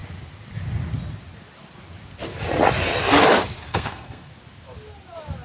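RC drag cars launching down the strip: about two seconds in, a brief rush of motor whine and tyre noise lasts about a second and a half. It grows loudest just before it cuts off.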